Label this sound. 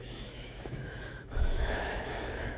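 breathing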